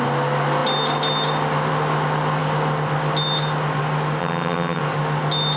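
Prestige PIC 6.0 V2 induction cooktop's touch control panel beeping as its buttons are pressed: four short high beeps, two close together about a second in, one in the middle and one near the end. Under them runs the cooktop's cooling fan, a steady hum and whirr.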